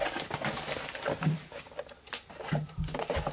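Small cardboard box with a clear plastic window being handled: scattered light clicks and taps, with a few low thuds.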